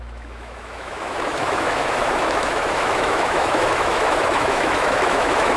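Shallow stream running over stones, a steady rushing of water that fades in about a second in and eases off near the end.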